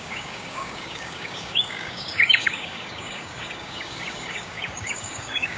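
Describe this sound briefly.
Songbirds chirping and singing, with rapid trills in three longer bursts, over a steady faint hiss.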